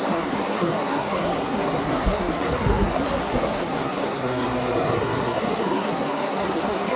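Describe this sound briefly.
Rushing water: a steady, even rush of flowing water with no breaks.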